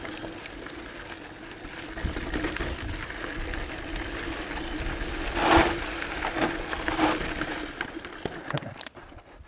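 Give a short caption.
Scott Genius full-suspension mountain bike rolling fast down dry dirt singletrack: tyres running on dirt with chain and frame rattle and wind rush.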